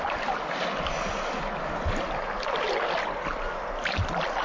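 Fast river current rushing, with a few short knocks and small splashes.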